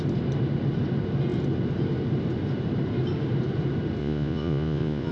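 Steady cabin rumble of a Boeing 737-800 descending for landing: engine and airflow noise heard from a window seat over the wing, with a faint high steady whine above it.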